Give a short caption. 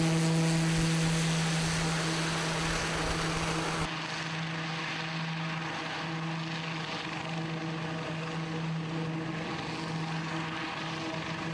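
Eurocopter X3 hybrid helicopter running: its twin turboshaft engines, main rotor and two side propellers make a loud steady whine over a strong buzzing blade tone.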